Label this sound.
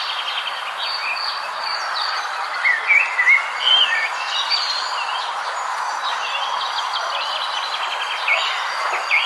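birdsong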